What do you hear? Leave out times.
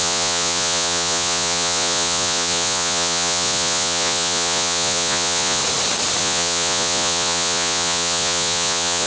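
Water rushing steadily over small cascades, a continuous hiss without a break.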